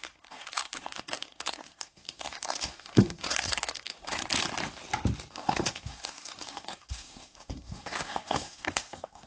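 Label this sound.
plastic bag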